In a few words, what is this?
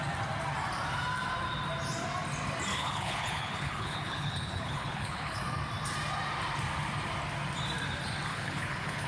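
volleyball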